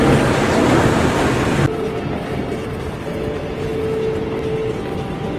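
Rush of breaking ocean waves and wind noise. About one and a half seconds in it cuts off abruptly to a quieter steady rumble with a faint held hum.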